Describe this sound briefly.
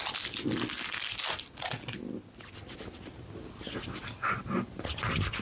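Crinkling and scraping of hands handling air-dry clay and its plastic packets on a tabletop, in three short spells of rustle.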